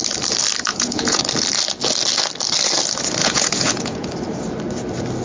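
Foil trading-card pack being torn open and crinkled, a dense loud crackling that dies down about three and a half seconds in as the cards come out.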